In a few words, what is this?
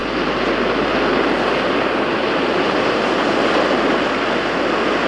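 surf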